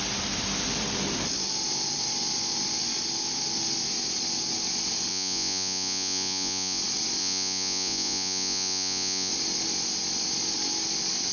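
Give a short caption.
Villager VLN355 bench grinder running, its wire wheel brushing rust off an old steel file: a steady motor hum under a loud hissing scratch of wire bristles on metal. The sound changes abruptly in tone a few times.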